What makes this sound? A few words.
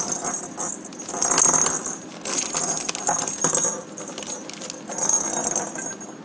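cat toy ball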